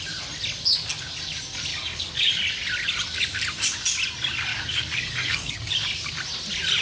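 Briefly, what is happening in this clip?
A group of budgerigars chattering: many short, high chirps and squawks overlapping without a break.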